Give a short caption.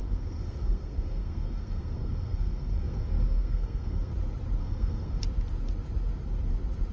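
A car being driven, heard from inside the cabin: a steady low rumble of engine and road noise.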